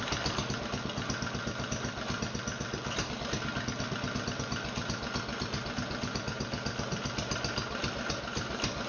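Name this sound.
small engine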